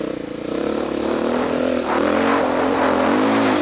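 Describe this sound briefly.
Small off-road vehicle engine running along a trail at low throttle.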